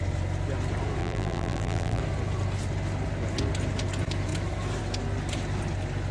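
Mini excavator's diesel engine running steadily under load, heard from the operator's seat, as the machine carries a round hay bale on its spear. A run of short sharp clicks comes a little past the middle.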